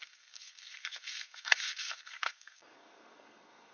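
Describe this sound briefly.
Unboxing: packaging crinkling, rustling and tearing.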